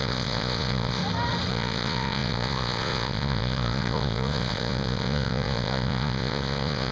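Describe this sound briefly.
Several compact demolition-derby cars' engines running and revving at once, their pitch rising and falling, with voices in the background.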